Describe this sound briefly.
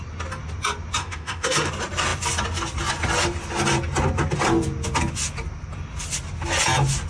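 Thin painted sheet metal being handled and bent by hand into a box-shaped chimney cap: irregular sharp clicks, snaps and pops of the flexing metal, with scraping rubs against the bench. A steady low hum runs underneath.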